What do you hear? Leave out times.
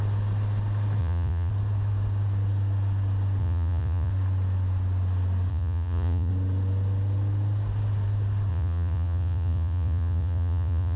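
Exhaust note of a Toyota MR2 AW11's four-cylinder engine, heard right at the tailpipe while driving, through a 2-inch mandrel-bent pipe, a Magnaflow 14210 muffler and a resonated tip.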